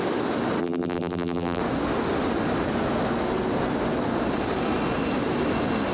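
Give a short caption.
Steady, loud rumble of electric trains in an enclosed station.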